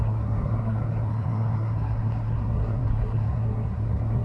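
Vehicle engine idling steadily, heard from inside the cab as an even low hum.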